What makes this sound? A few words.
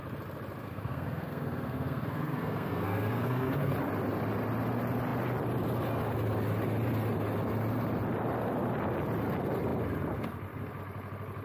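motorcycle engine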